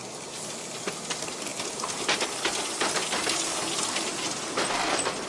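Narrow-gauge field-railway steam locomotive and its open passenger cars rolling slowly past, over a soft steam hiss. The wheels click over the rail joints, the clicks coming thicker and louder from about halfway through as the cars go by.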